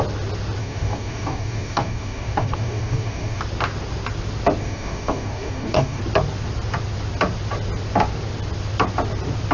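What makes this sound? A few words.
voltage tester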